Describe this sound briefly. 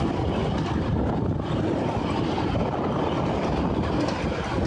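5-inch gauge miniature railway train running along the track, a loud, steady rumbling noise of the cars rolling on the rails.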